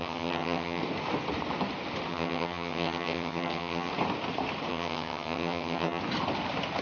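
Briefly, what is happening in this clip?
Hailstorm: hailstones falling thickly onto pavement and other hard surfaces in a dense, steady patter like heavy rain.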